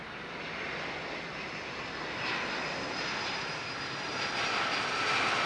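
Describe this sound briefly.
Jet airliner engines at takeoff thrust, from a Boeing 767 on its takeoff roll and a Boeing 777-300 powering up for takeoff.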